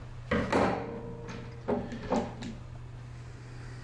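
Hand-work clatter: a sharp knock on a hard surface about three-quarters of a second in, with a short ring after it, then a few lighter knocks and clicks as the tool and parts are handled.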